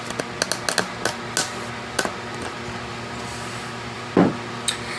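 Handling noise as a phone camera is moved around acrylic makeup organizers: a quick run of light clicks and taps, then one louder thump about four and a half seconds in.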